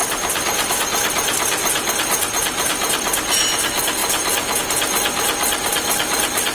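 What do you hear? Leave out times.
Manek N-2 wire nail making machine running, a loud, steady, very fast metallic clatter from its repeated nail-forming strokes.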